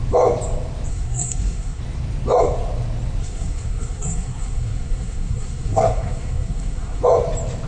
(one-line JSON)
{"title": "Glendale Ln, Beaufort, SC, USA - Neighborhood Ambiance", "date": "2021-12-24 11:20:00", "description": "A recording taken on the doorstep of a house. Many birds are heard throughout the recording. A neighbor's dog begins to bark at 05:30. Human activity is heard throughout the neighborhood, including vehicles and people talking.\n[Tascam DR-100mkiii & Primo EM-272 omni mics]", "latitude": "32.41", "longitude": "-80.70", "altitude": "13", "timezone": "America/New_York"}